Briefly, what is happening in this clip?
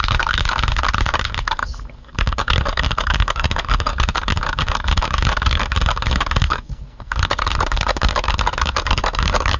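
Steady fast typing on a Mistel MD600 split 60% keyboard with Gateron Silver linear switches and OEM-profile ABS keycaps: a dense run of keystroke clacks.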